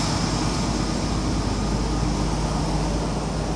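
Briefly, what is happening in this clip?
Steady mechanical drone of an oil tanker's shipboard machinery, an even engine-like rumble with a hiss over it.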